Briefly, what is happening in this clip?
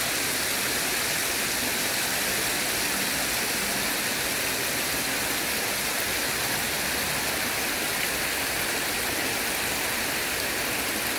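Shallow stream water rushing and rippling over rocks and stepping stones, a steady hiss.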